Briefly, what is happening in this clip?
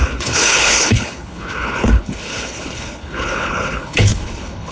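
A cat playing: scattered light knocks, taps and rustles as it leaps and bats at a dangling strap.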